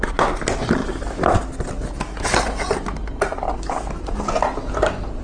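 Cardboard fragrance box being handled and opened by hand: irregular short scrapes, taps and rustles as the flaps are pulled open.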